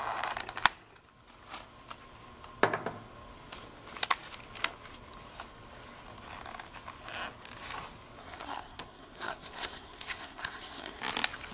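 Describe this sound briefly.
Nylon holster being unpacked from its cardboard backer card: the card and a plastic tie crinkle, scrape and click as they are handled, with a few sharper clicks among the scattered rustling.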